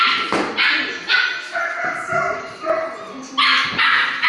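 Dog barking in sharp, high-pitched yaps: a few in the first second, then three more in quick succession near the end.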